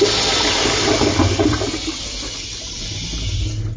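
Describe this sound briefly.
Vintage Crane toilet flushed by its flushometer valve.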